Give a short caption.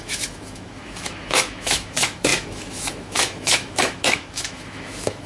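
A deck of oracle cards being shuffled overhand by hand.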